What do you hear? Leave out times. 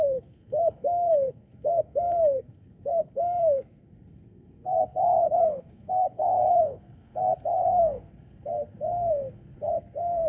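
Spotted dove cooing close by: a long run of short, downward-bending coos in quick succession.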